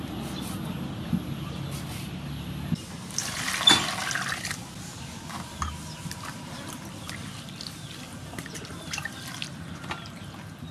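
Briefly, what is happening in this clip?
Hands washing cut vegetables in a stainless steel bowl of water: water sloshing, splashing and dripping in many short strokes.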